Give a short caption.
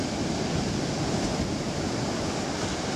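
Ocean surf washing up a sandy beach.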